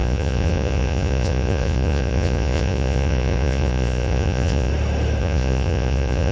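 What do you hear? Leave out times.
A steady low hum throughout.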